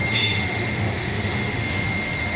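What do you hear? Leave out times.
Steady machine noise of a running air bubble film production line: a low hum of motors and blowers under a steady high-pitched whine.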